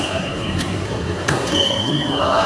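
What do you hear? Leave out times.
Badminton rackets hitting a shuttlecock in a doubles rally.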